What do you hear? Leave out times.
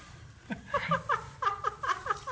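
High-pitched laughter: a drawn-out, wavering squeal of a laugh.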